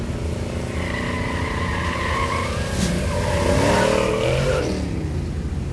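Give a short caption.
Muscle car lapping an autocross cone course, its engine revving hard with tyre squeal through the turns.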